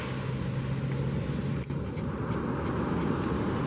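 Steady rush of surf and wind on the beach, with a low engine hum underneath that stops about halfway through. A single click comes just before the hum stops.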